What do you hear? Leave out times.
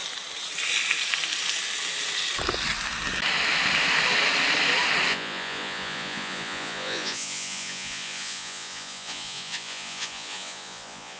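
Pork medallions sizzling in a hot frying pan on a small wood-fired Bushbox pocket stove. A few light clicks of handling come first.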